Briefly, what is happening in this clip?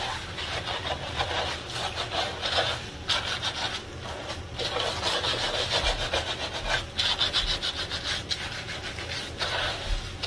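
Hands scrubbing shampoo lather through thick, coily hair: a faint, irregular rubbing in short strokes.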